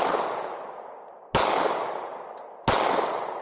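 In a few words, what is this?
pistol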